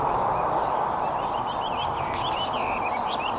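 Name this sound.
birds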